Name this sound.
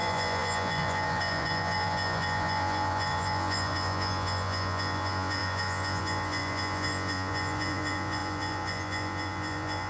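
diesel locomotive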